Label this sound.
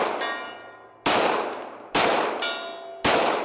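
pistol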